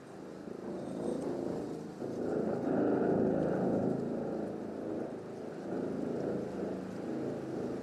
Nemeiksciai, Lithuania, wind in a tube
small microphones in a horizontal hollow tube
4 February 2018